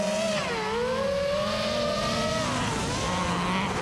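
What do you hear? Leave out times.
An FPV quadcopter's motors whine, their pitch swooping up and down again and again with the throttle, over the engine of a Mk II Ford Escort being driven hard on the track.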